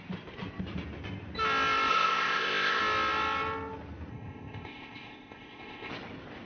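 A train horn sounds one chord-like blast of about two seconds, starting one and a half seconds in and fading out. Before it comes the faint regular clacking of train wheels on the rails.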